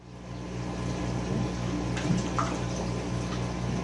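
Steady splashing of water from the pool pond's filter return, over a low steady electrical hum from the pump.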